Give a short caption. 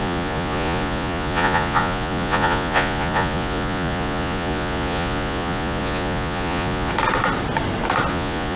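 Clicks of a computer mouse and keyboard over a steady hiss.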